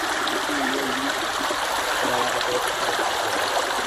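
Stream water rushing and gurgling steadily at a constant level.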